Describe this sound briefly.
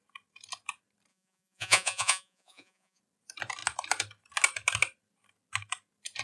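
Computer keyboard typing in short bursts of keystrokes, with brief pauses between the bursts.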